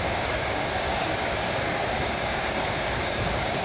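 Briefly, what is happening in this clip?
Steady rumble and rush of a suburban electric train (elektrichka) running at speed, heard from inside the carriage.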